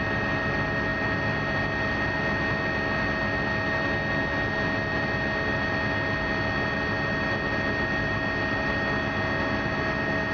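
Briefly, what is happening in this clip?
Helicopter's turbine engine and rotors heard from inside the cabin in level flight: a steady, loud drone with several constant whining tones over it.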